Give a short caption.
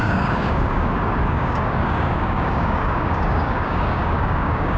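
Steady, unbroken noise of heavy Interstate 5 freeway traffic.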